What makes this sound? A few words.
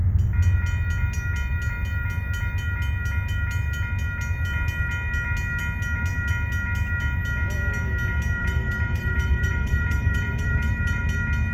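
train horn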